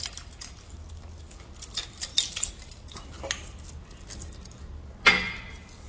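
Scattered light clicks and rattles of a wiring harness's plastic connectors and loom knocking against a bare engine as it is handled and routed, with one louder clack near the end.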